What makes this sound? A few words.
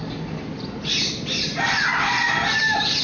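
rooster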